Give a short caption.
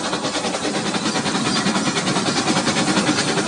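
Rail King toy trains running on plastic track: motors whirring and wheels clicking rapidly over the rails, growing louder as a train approaches.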